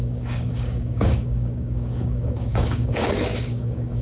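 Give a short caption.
Soft taps and rustles of a toddler handling a foam play-mat tile.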